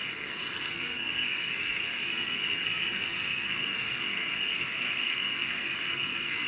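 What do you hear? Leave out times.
N scale model passenger train running on track.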